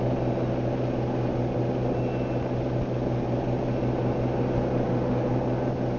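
A steady low mechanical hum with a hiss over it, unchanging throughout.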